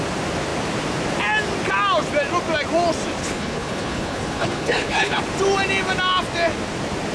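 Waterfall rushing loudly and steadily, a constant even roar of falling water.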